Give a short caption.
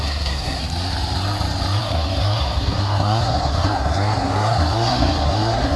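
Ski-Doo snowmobile engine running and revving as the sled is driven up a loading ramp into a pickup truck bed, its pitch rising and falling with the throttle.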